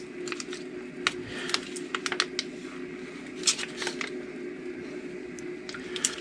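Plastic squeeze pouch of sour cream being squeezed out onto a plate: faint, scattered crinkles and small clicks of the plastic, over a low steady hum.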